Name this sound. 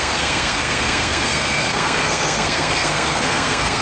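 bird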